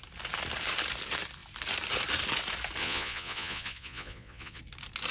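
Small plastic bags of diamond-painting drills being handled and sorted, crinkling in irregular bursts with brief lulls about one and a half and three and a half seconds in.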